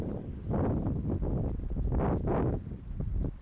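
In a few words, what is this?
wind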